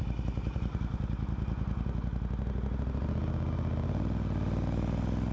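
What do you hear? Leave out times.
Ducati Diavel's V-twin engine running as the motorcycle rides along, heard close up with a steady pulsing exhaust note.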